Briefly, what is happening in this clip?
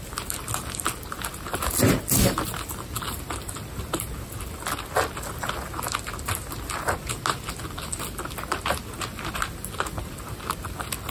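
Guinea pigs crunching and chewing dry pellets, a steady patter of small crisp clicks. Three louder double clicks stand out, spread through the stretch.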